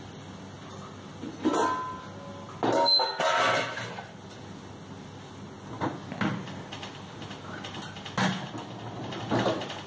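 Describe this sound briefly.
Dishwasher racks sliding on their rails and metal vessels clattering and knocking against the wire racks, in a few separate bursts; the loudest clatter.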